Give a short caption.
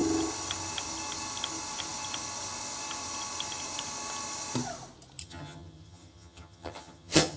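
Drill-milling machine running while it mills at a 2 mm depth of cut.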